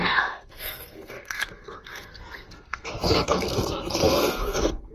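Close-up mouth noises into a phone's microphone, chewing and breathing. There is a loud burst right at the start, scattered clicks after it, and a longer loud stretch from about three to five seconds in.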